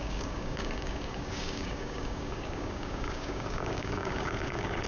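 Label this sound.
water pouring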